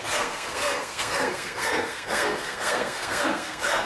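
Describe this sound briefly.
Hand rip saw, a 5½-point rip saw, ripping a rough 1-inch white pine board along the grain.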